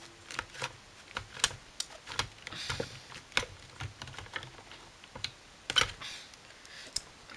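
Light, irregular clicking and clattering of screwdriver bits being handled and pulled out of a plastic bit case, with a sharper click about five and a half seconds in.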